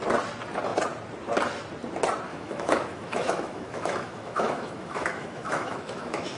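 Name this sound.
footsteps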